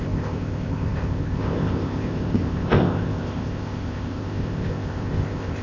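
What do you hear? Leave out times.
CSX freight train cars rolling past: a steady rumble of steel wheels on the rails, with a few brief louder knocks.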